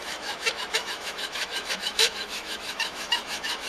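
Hand file rasping across a brass-brazed steel joint in quick, even strokes, cleaning off the excess brass, clinker and scale; one stroke about two seconds in is harder than the rest.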